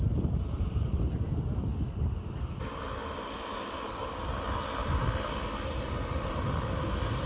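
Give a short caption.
Vintage biplane's propeller engine running steadily as the plane flies low over the airfield, with wind rumbling on the microphone.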